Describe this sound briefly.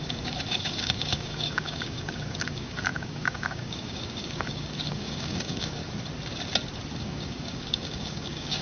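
Winter white dwarf hamster nibbling spray millet: a run of tiny, faint crunching clicks that come in clusters as it gnaws at the seeds.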